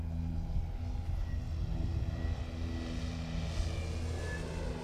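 Electric RC model airplane flying past: the brushless outrunner motor driving a large two-blade propeller gives a steady propeller drone with a faint whine. It grows louder and rougher as the plane passes close.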